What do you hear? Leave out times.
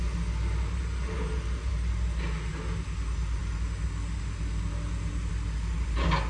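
An engine idling, a steady low hum, with three brief faint rustling noises.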